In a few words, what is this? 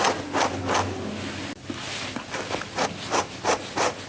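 grooming brush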